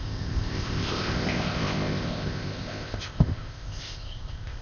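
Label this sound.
rooster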